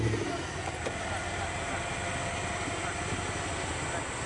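Off-road 4x4 vehicle's engine idling steadily, with a brief louder swell right at the start.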